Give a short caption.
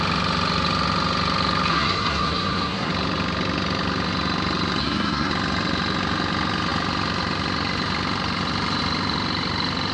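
Diesel locomotive idling at the head of a standing passenger train: a steady low engine drone with a constant thin whine above it.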